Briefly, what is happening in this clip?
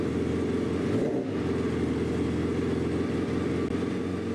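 2008 Suzuki B-King's 1340 cc inline-four running loud through a Two Brothers M2 exhaust with no power tips fitted.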